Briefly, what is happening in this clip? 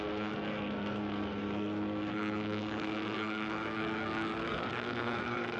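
An engine drone with a steady pitch that shifts slightly now and then.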